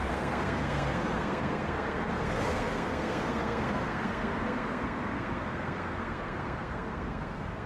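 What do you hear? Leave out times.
City street traffic: a steady background of cars.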